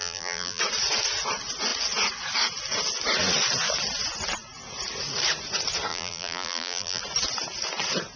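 American Staffordshire terrier snuffling and scratching at the ground while hunting mice: a run of irregular short, noisy sniffs and scrapes that dies down near the end.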